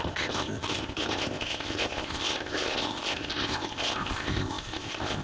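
Rustling footfalls of someone running through long grass, with fabric rustling close to the microphone.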